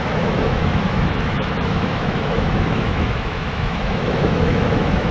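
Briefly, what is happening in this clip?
Sea waves breaking and washing on a pebble beach, a steady rushing noise, with wind blowing on the microphone.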